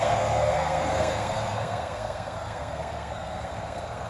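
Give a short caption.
Diesel engine of a heavy dump truck revving up and pulling away.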